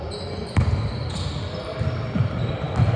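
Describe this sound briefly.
Indoor volleyball play in a large gym hall: sharp hits of the ball and bounces on the hardwood floor, with players' shouted calls in bursts, all echoing in the hall.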